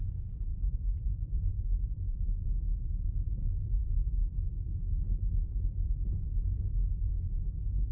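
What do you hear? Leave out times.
Steady low rumble of a car driving on a dirt road, heard from inside the cabin, with faint scattered ticks over it.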